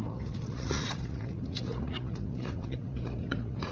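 A man biting into a burger and chewing it: faint, scattered soft crunches and mouth clicks over a low steady hum.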